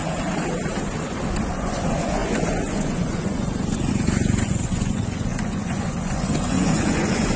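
Wind buffeting the microphone of a camera on a moving bicycle, mixed with oncoming cars passing on the road. A motor vehicle's engine grows louder near the end.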